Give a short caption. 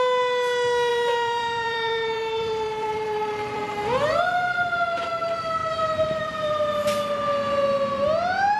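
Spartan fire engine's engine running as the truck pulls out.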